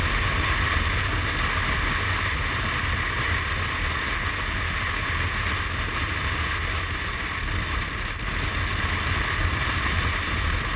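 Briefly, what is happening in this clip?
A 2007 Suzuki Burgman 400 maxi-scooter on the move: wind noise on the handlebar microphone over the engine and tyre noise.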